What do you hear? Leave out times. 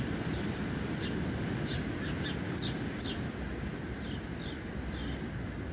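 Sparrows chirping.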